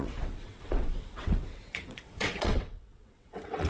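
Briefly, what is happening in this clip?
Wall-to-wall carpet being pulled up and dragged across the floor: scattered knocks and thumps.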